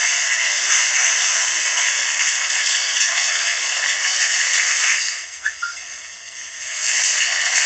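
Steady rushing hiss of a muddy flash flood pouring through a village. The rush falls away for about a second and a half past the middle, with a brief faint chirp in the lull, then comes back.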